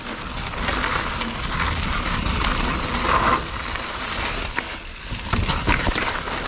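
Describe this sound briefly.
Mountain bike rolling over a rough dirt trail: steady tyre and riding noise.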